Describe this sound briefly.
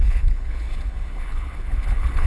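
Wind buffeting a helmet camera's microphone as a snowboard rides down a groomed slope.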